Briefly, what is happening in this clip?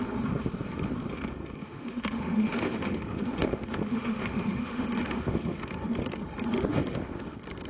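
Dog sled running along a packed snow trail: the steady scraping hiss of the runners on snow, with frequent small clicks and knocks from the moving sled.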